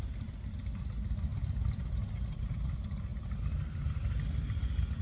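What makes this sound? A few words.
motorcycle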